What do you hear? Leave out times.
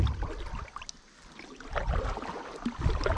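Kayak paddles dipping and splashing in river water in irregular strokes.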